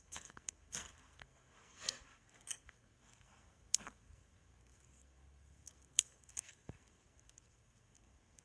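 A few short scraping strokes from a small metal tool, then dry twigs snapping as they are broken by hand, with the sharpest snap about six seconds in.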